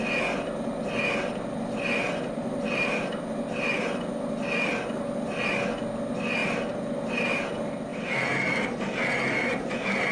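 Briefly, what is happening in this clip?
Boring head on a Bridgeport milling machine cutting the bore of a cast locomotive cylinder, the cutter giving a high squeal.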